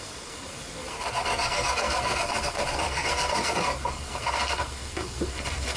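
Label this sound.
hand file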